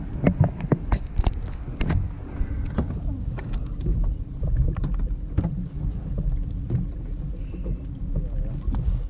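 Fishing boat's engine running steadily, with scattered sharp knocks and clatters on deck.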